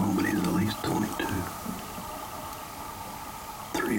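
Hushed speech, a person talking under their breath, for about the first second and a half, then quiet, with a sharp click just before the end.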